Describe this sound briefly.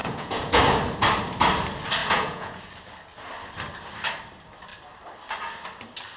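Irregular knocks and clatter of hard objects.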